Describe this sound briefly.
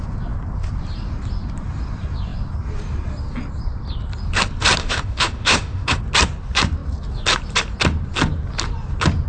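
A cordless impact driver drives screws through cable cleats into a pebbledash-rendered wall.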